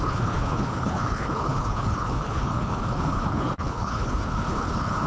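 Steady rushing of whitewater pouring down a waterfall into the pool just ahead, with a momentary dropout in the sound a little under four seconds in.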